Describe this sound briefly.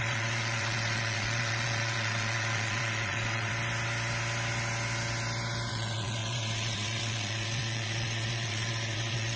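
Petrol-engined hot air balloon inflator fan running steadily, blowing cold air into the envelope.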